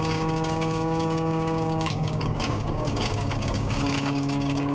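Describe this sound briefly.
Subaru WRX rally car's turbocharged flat-four engine under hard throttle, heard from inside the cabin. The revs climb.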